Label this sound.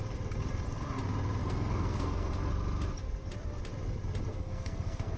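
motorcycle engine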